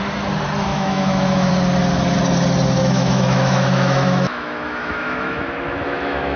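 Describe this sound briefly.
Sport motorcycle engines at speed. One bike's engine grows louder on a steady note.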